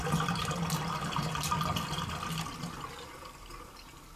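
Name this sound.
water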